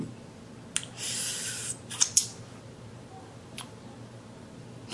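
Close-up mouth sounds of someone eating: a few sharp wet clicks of lips and finger-sucking, a breathy rush of air lasting under a second, and a short breathy burst near the end.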